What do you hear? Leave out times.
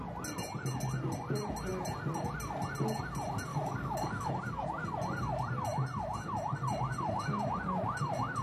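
Vehicle siren on a fast yelp.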